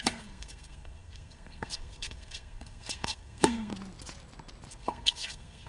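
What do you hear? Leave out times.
Tennis rally on a hard court: sharp pops of racquets striking the ball and the ball bouncing, several with a short falling ring.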